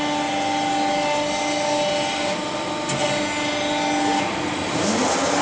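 Hydraulic CNC press brake running: a steady machine hum with a few held tones over a hiss, and a single click about three seconds in. The tones drop out about four seconds in.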